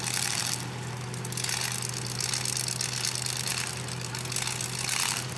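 Engines idling steadily: a loud, even low hum with a noisy crackling hiss above it.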